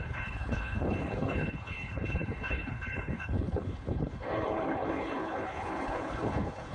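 Grade-crossing warning bell ringing steadily, then stopping about three seconds in once the gates are up. About a second later the receding train's horn sounds one long blast of roughly two seconds, over a low rumble.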